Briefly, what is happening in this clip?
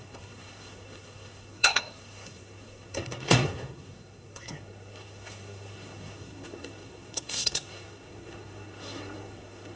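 Microwave oven being used to melt butter: a few knocks and clunks as the door and dish are handled.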